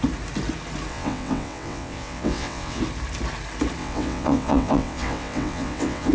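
Wooden spoon stirring and scraping a sizzling tomato, garlic and ginger mixture in a nonstick frying pan as it fries, with a few sharper knocks of the spoon against the pan about four and a half seconds in.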